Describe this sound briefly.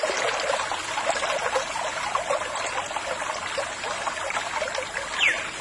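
Shallow stream water splashing and trickling as a person wades in it and works a mesh fishing net through the water.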